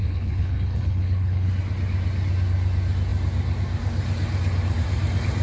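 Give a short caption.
Diesel freight locomotives of a CSX train approaching under power, their engines giving a deep, steady rumble that grows steadily louder as the units close in and pass.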